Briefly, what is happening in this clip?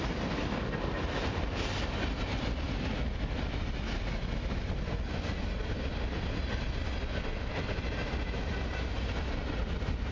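Freight train cars, autoracks and tank cars, rolling past close by: a steady rumble of steel wheels on rail.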